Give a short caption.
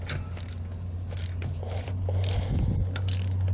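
Torque wrench with a 19 mm socket ratcheting as it tightens the bolt that clamps a tow bar's shank to its head.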